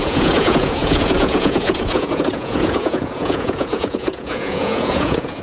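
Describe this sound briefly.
CAKE electric motocross bike climbing a flight of concrete stairs: a fast, continuous rattling clatter as the tyres and chassis judder over the step edges.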